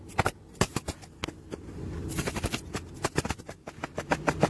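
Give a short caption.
Hitachi pneumatic coil roofing nailer driving nails into asphalt shingles.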